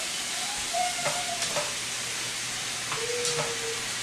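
Food sizzling in a frying pan: a steady hiss with a few faint clicks and ticks.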